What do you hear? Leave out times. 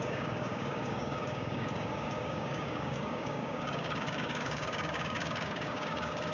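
Diesel-hauled passenger train passing slowly: a steady rumble of the locomotive's engine and the carriages' wheels rolling over the rails. The train is held to about 20 km/h by a speed restriction over a newly laid turnout and new sleepers.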